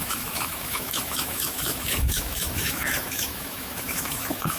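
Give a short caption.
A dog eating ramen noodles from a bowl.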